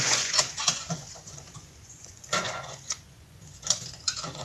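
Scattered rustling and light knocks: a few short, separate noises, the clearest about two and a half seconds in and again near the end.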